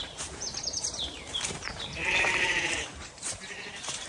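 A Zwartbles lamb bleats once, a wavering call of under a second about two seconds in.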